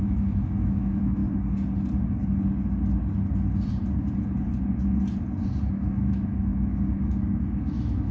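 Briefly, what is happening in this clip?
Steady low mechanical hum with a rumble beneath it, with faint short high ticks scattered through it.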